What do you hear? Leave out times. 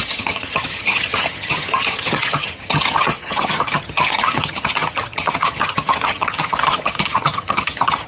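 Horse hooves clip-clopping in an uneven run of sharp strikes, from the Arabian horses being ridden.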